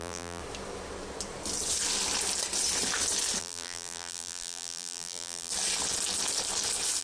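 Hot desi ghee in a pan starts sizzling suddenly about one and a half seconds in as food goes into it, then keeps up a steady crackling fry.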